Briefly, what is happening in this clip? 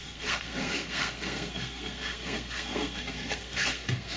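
Fine steel fountain-pen nib scratching faintly across paper in a series of short strokes, a nib the reviewer finds not the smoothest.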